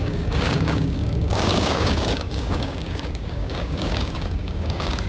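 Plastic bags crinkling and rustling as hands work compost into a heavy-duty plastic bag, with the soft crumbling of the compost. The loudest stretch is a burst of crinkling about one and a half seconds in.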